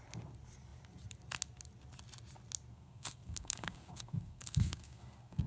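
A handmade paper squishy squeezed by hand: irregular crinkling and crackling of the paper, with a couple of dull handling thumps near the end.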